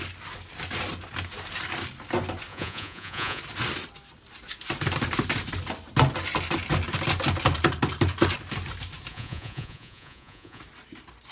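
Foil flex dryer duct crinkling and rustling as it is handled and worked loose at the wall connection, with scattered knocks; it grows louder about halfway through and fades near the end.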